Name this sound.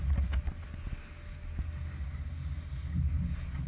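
boat hull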